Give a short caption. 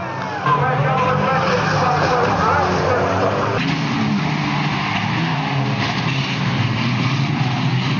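Several banger-racing cars' engines revving up and down together as the cars push and ram each other, with scattered knocks of bodywork colliding.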